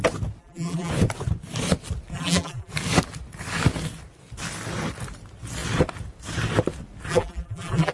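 Kitchen knife cutting through a firm block of slime, in quick repeated strokes about two a second. Each stroke is a short scratchy slice with a low thump.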